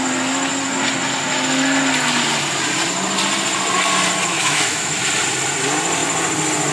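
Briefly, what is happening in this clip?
1999 Polaris 1050cc, 115 hp jet ski's two-stroke three-cylinder engine running out on the water, its pitch rising and falling as the rider works the throttle.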